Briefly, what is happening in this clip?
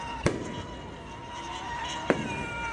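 Firecrackers going off outdoors: scattered sharp bangs, six in all.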